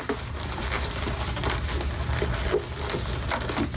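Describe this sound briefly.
Inflated latex balloons being twisted and tied by hand, rubbing together in an irregular run of squeaky creaks and crackles.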